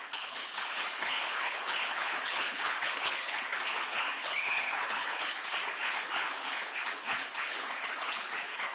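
Audience applause: dense, steady clapping of many hands that fades away at the very end.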